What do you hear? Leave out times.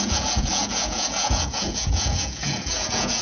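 Steel wire tube brush scrubbing over painted sheet steel inside a van's sill, a steady rasping scrape made of many quick strokes. The brush is knocking off loose, flaking paint and surface rust.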